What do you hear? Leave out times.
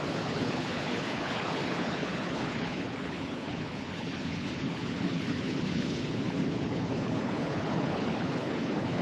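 Large waves breaking and surf rushing up the beach, mixed with gale-force wind buffeting the microphone.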